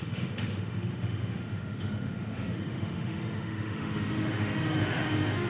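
A motor or engine running steadily with a low hum, growing a little louder about five seconds in.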